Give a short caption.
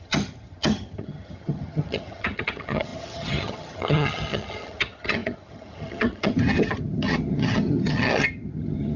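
Hand tools worked against a Ferrari 360's bare front hub carrier.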